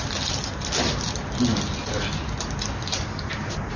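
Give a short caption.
Joint pops from a chiropractic adjustment of the lower cervical spine.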